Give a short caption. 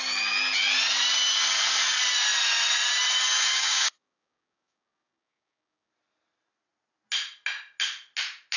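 Bosch electric drill drilling a hole through a wooden knife handle.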